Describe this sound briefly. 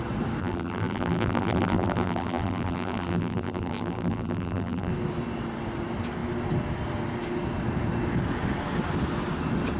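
Diesel locomotive engine running with a steady, even hum as an Amtrak passenger train approaches slowly, mixed with general traffic noise.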